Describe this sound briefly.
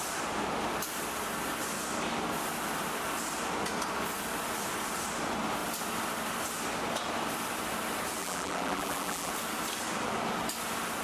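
Automatic UV-PU spray-coating line for wooden doors running: a steady, loud hiss over a faint hum.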